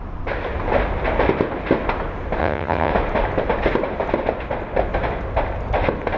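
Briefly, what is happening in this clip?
Distant gunfire and explosions.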